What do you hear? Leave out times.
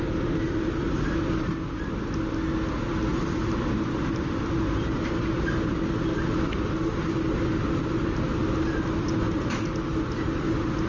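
Metrolink commuter train running at speed, heard from inside a passenger coach: a steady rumble of wheels on track with a steady hum.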